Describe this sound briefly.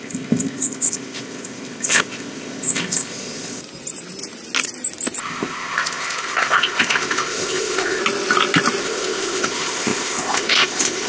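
A kitchen mixer tap runs into a stainless steel sink while dishes are washed by hand, with frequent clinks and knocks of plates, mugs and cutlery against each other and the sink.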